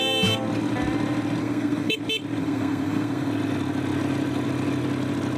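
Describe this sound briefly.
Tekken 250 motorcycle engine running steadily at low speed on a gravel track.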